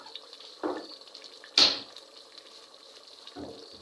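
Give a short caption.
Goat-meat and tomato curry simmering in an open aluminium pressure cooker: faint bubbling with a few sudden pops.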